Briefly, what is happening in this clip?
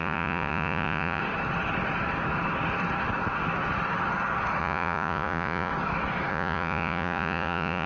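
Model subway train running along its track, heard from a camera riding on it: a steady motor whine over a continuous rumble of wheels on rail.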